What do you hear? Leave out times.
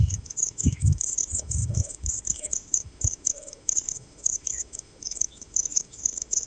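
Pipit nestlings begging for food as a parent comes to the nest.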